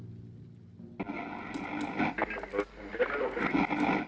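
A low drum note dies away. About a second in, a small radio cuts in with a voice and crackle from its speaker.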